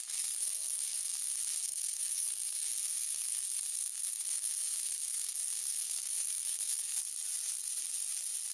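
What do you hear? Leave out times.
Hand-held fireworks burning and spraying sparks, making a steady, high, hissing sizzle.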